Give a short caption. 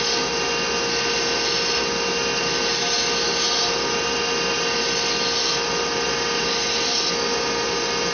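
Wood lathe spinning at about 3,000 RPM with a dust collector running, as a roughing gouge cuts a square Bubinga pen blank round.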